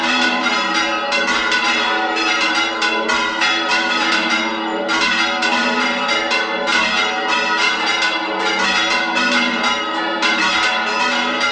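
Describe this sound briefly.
Church bells rung by hand in a fast, unbroken Spanish-style toque: several bells struck in quick succession, their tones overlapping, heard up close from inside the belfry.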